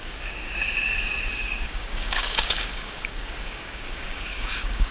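A snook splashing and thrashing at the water's surface beside a concrete seawall, with the sharpest splash a little over two seconds in and a smaller one near the end, over a steady low rumble. A thin high tone sounds briefly near the start.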